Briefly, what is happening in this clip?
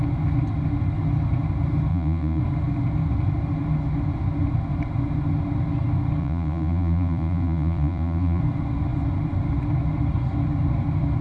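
Steady cabin noise inside a Boeing 737-800 in flight: a low rumble from airflow and its CFM56-7B turbofan engines, with a steady hum over it.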